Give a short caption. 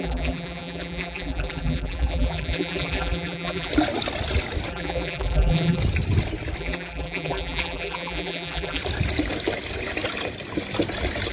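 Water pouring steadily from a spa pool's sheer waterfall spout and splashing into the pool.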